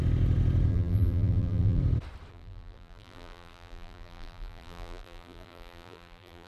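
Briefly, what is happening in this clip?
Ferrari 458 Spider's naturally aspirated V8 running loud and steady at low revs, heard from the open cockpit.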